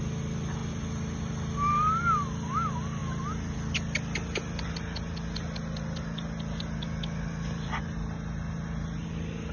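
A puppy's wavering whine, about a second and a half long, starting about two seconds in, over a steady low mechanical hum. A quick run of light clicks follows from about four to seven seconds in.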